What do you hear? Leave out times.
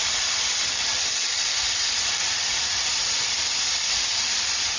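Julienned burdock root and carrot sizzling in a hot frying pan as they are stir-fried.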